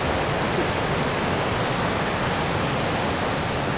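Steady rushing of a mountain trout creek's flowing water, an even unbroken wash of noise.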